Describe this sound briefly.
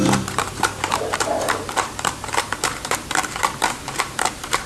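A kitten's claws scratching and pawing at a spiky plastic mat.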